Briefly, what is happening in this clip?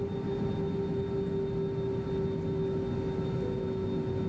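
Cabin noise of an Airbus A320 taxiing: its jet engines running with a steady droning tone over a low rumble.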